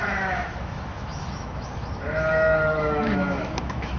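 Two long, bleat-like animal calls, the second louder and slightly falling in pitch, with faint high bird chirps between them.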